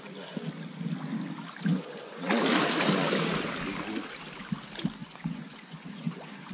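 Water splashing in a shallow river as a king salmon thrashes in a landing net, with one loud burst of splashing about two and a half seconds in. Short low knocks follow near the end.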